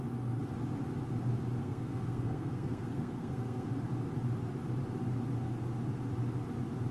monheim, klappertorstr, fischräucherei
hochfahren der lüftung im langen kamin
morgens im frühjahr 07
soundmap nrw - social ambiences - sound in public spaces - in & outdoor nearfield recordings
klappertorstr, fischräucherei weber